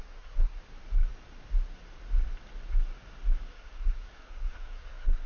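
Footsteps on rock, picked up through a body-worn camera as a regular low thud about every 0.6 s, at walking pace.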